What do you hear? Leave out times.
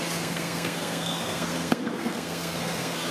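Hot oil sizzling steadily in a large kadai as batter-coated green chillies (mirchi bajji) deep-fry, over a constant low hum.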